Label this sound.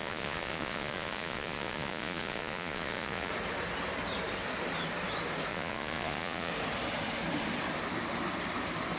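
stream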